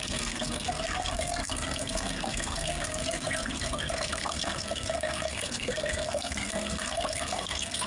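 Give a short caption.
Aquarium water bubbling and trickling steadily, with a dense fine crackle of small popping bubbles.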